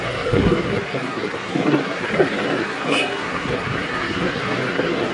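Diesel engines of heavy quarry machinery running, with wind on the microphone: a Scania dump truck moving off, then a Caterpillar 972M XE wheel loader driving with a loaded bucket, its sound rising and falling unevenly. There is a short click about three seconds in.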